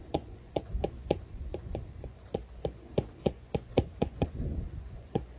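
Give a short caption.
Apple Pencil tip tapping on an iPad's glass screen in quick, irregular dabs while painting, often several clicks in a row.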